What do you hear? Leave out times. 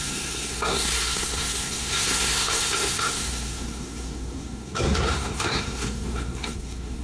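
Hot-oil tempering of mustard seeds, cumin, green chilies and curry leaves sizzling loudly.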